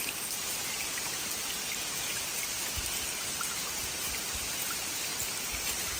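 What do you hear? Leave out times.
Steady rain falling on leaves and ground, an even hiss with scattered drops ticking.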